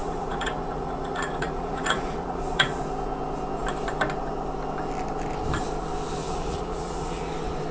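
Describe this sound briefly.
Bottle-jack hydraulic shop press at work, pressing a ball bearing back onto an angle grinder armature shaft.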